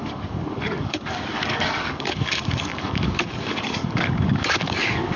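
Metal ice pick striking and chipping into candled lake ice: about four sharp hits, a little over a second apart, with a few lighter taps between. The ice has candled into vertical crystals and is breaking up.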